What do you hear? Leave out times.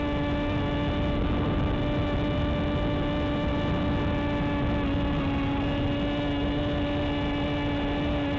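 Electric motor and pusher propeller of a Multiplex Easystar RC plane heard from on board: a steady, loud whine with a buzzy stack of overtones over wind rush.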